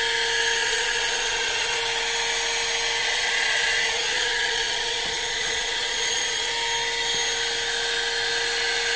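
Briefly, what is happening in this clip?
Bergmann Stunner handheld car vacuum cleaner with a 150 W motor running steadily, a continuous high-pitched whine, as its nozzle sucks dust off a rubber floor mat.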